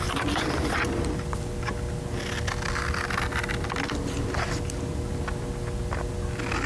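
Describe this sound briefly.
Scissors snipping through printed card stock, with paper handling.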